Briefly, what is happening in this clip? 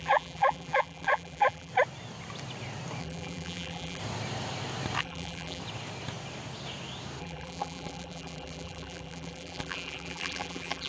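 Wild turkey yelping.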